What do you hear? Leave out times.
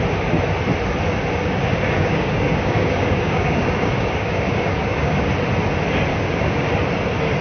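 Electric commuter train running steadily from inside the driver's cab, an even rumble of wheels and running gear on the track as it comes alongside a station platform.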